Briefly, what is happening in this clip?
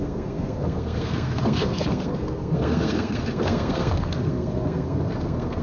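Sounds on a small offshore boat: wind on the microphone and water splashing against the hull over a steady low hum, with a few short knocks and clicks as the fishing rig is handled at the side.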